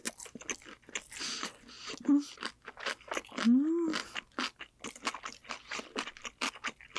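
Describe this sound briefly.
Close-miked eating of a pan-fried ramen-noodle pizza with melted cheese: crunchy bites and steady chewing with wet mouth sounds, a dense run of crackles and clicks that swells in a few louder bursts.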